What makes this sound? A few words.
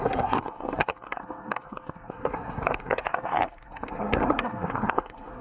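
water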